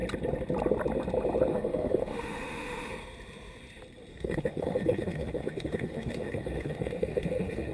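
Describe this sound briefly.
Scuba diver breathing through a regulator underwater.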